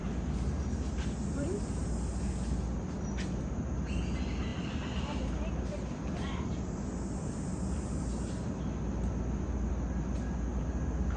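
Steady jungle ambience: a high insect drone that swells twice, with faint voices of people in the background and a single click about three seconds in.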